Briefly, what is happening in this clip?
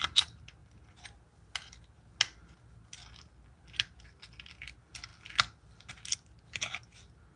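Metal utensil scraping and clicking against the inside of a boiled blue crab's shell as the meat is picked out: faint, irregular small clicks and scrapes.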